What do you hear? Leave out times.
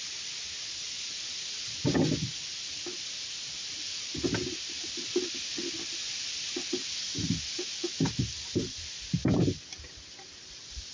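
Irregular dull wooden knocks and thumps of lumber being handled and set against a timber floor frame. They come scattered.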